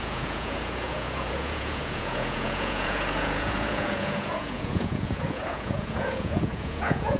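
Land Rover on the move, its engine running with a low, steady note under a noisy rush. From about five seconds in, a choppy, irregular low rumble takes over.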